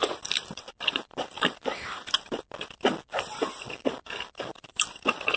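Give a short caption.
A person chewing a mouthful of zucchini noodles, with faint, irregular crunches and wet mouth clicks.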